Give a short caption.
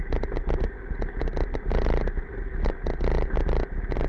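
An e-bike rolls along a gravel path, its tyres crunching over loose stones and the bike rattling, in a dense, uneven rumbling noise.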